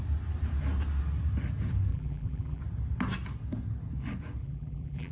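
Cleaver slicing through fried tofu and knocking on a plastic cutting board: a string of uneven chopping taps, with one sharper knock about three seconds in.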